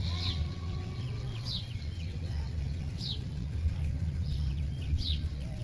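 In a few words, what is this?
livestock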